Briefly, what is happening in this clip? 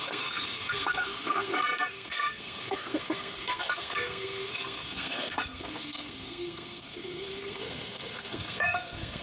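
Charcoal and wood fire hissing and crackling, with many scattered sharp pops.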